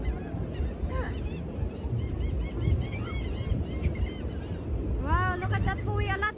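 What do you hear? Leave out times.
Gulls calling overhead: scattered faint calls.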